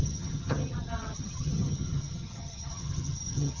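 Spinning reel's drag clicking in a fast, high-pitched run as a hooked fish pulls line off the spool, over a low rumble, with a brief voice about a second in.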